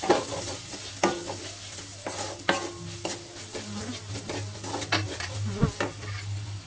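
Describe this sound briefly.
Wooden spatula stirring onions and dry spice powders in a steel kadhai, scraping and knocking against the pan in a series of sharp clacks, over a light frying sizzle.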